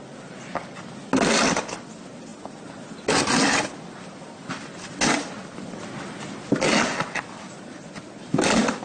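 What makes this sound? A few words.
snow shovel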